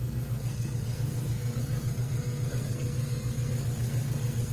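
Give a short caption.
Car engine running steadily with a fast, even pulse and no revving; it is running again after repair work.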